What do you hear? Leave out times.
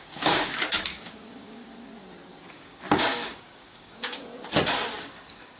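A cat hissing in about four sharp bursts at a dog.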